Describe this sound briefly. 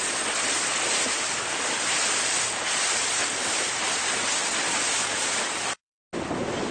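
Wind buffeting the camera microphone and water rushing past a moving boat's hull, a steady noisy rush.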